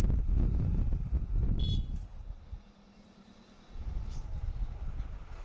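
Motorcycle ride in traffic: engine and wind rumbling on the microphone, easing off about one and a half seconds in with a brief high squeak, then picking up again about three and a half seconds in.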